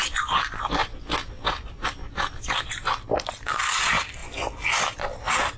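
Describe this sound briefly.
Close-miked crunching of waffle-shaped ice pieces being bitten and chewed, many crunches one after another.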